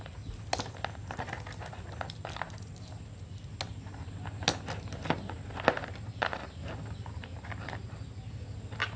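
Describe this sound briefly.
Irregular small clicks and rustles of hands fitting spring-loaded alligator clips onto multimeter test leads and handling the cables, over a steady low hum.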